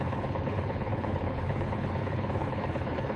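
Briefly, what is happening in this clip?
Cabin sound of a 2011 NABI 416.15 transit bus, its Cummins ISL9 diesel engine and ZF Ecolife automatic transmission running steadily.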